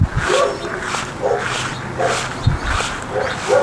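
A dog barking about five times, short and fairly faint, under a second apart, with soft footsteps through grass underneath.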